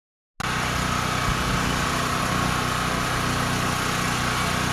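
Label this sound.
generator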